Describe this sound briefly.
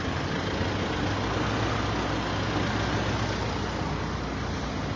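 Steady low rumbling noise of an underground car park.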